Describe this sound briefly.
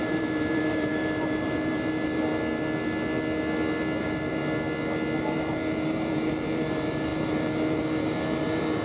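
Airbus A319 cabin noise during climb-out, heard from inside the cabin: a steady jet-engine roar with several unchanging whining tones layered over it.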